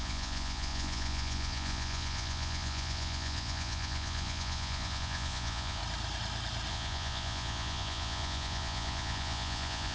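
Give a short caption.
Massey Ferguson MF240 tractor's three-cylinder diesel engine running steadily under load as it pulls an uprooted fruit tree out on a chain. It grows gradually louder as the tractor comes closer.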